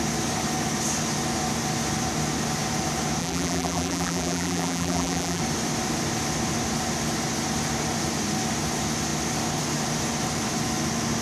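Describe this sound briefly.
Unique 2722 CNC machining center idling between cuts, its spindles running: a steady machine drone with a few held tones over an even noise, with no cutting.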